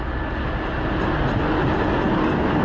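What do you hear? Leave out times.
TEP70BS diesel locomotive with its V16 diesel engine hauling a passenger train past at speed: it grows louder as it approaches.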